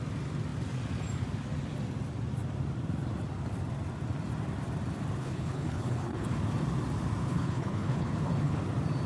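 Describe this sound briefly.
Steady road traffic rumble from passing vehicles.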